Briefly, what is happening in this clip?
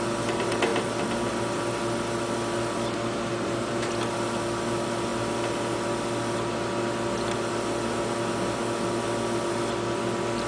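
Steady electrical hum made of several constant tones over a faint hiss, with a faint click or two.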